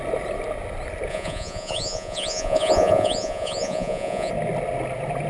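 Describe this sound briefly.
Underwater recording of dolphins whistling.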